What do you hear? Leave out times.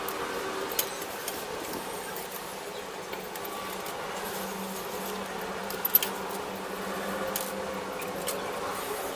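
Light clicks and taps of aluminium antenna rods being handled and fitted into a plastic antenna hub.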